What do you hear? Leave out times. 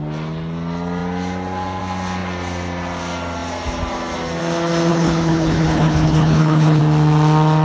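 Engine and propeller of a giant-scale radio-controlled Grumman F3F model plane in flight.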